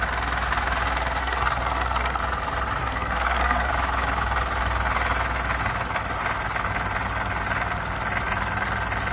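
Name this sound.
toy steam engine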